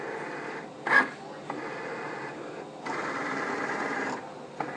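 Cricut Explore Air 2 cutting machine's carriage motors whirring in runs of a second or so that start and stop, as the machine scans the mat. A short, louder burst comes about a second in.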